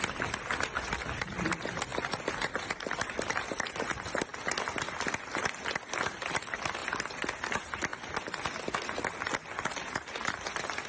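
Theatre audience applauding: a dense, steady patter of many hands clapping, with sharper claps from someone close by standing out.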